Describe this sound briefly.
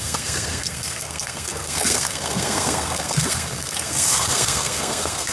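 Sea water lapping and splashing against shoreline rocks, with scattered small clicks and knocks and wind on the microphone.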